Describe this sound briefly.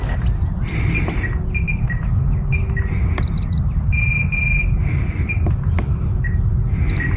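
Outdoor evening ambience: birds chirping in short high notes, with a couple of longer held whistles, over a steady low rumble of wind on the microphone. A few faint clicks.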